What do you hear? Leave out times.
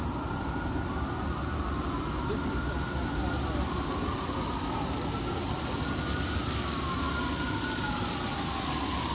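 A wailing emergency-vehicle siren.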